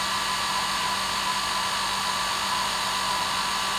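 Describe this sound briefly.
Hair dryer running steadily: a constant rush of blown air with a steady motor whine and hum, never changing in speed or level.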